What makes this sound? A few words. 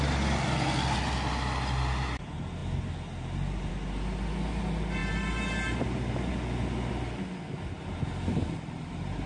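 truck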